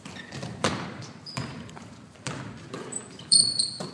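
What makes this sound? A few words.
basketball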